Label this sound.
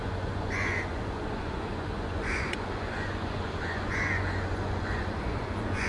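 crow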